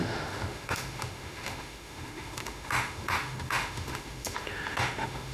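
Small cross-tip screwdriver undoing the screw of a laptop's plastic RAM compartment cover, and the cover being worked loose: several sharp plastic clicks and taps at irregular intervals.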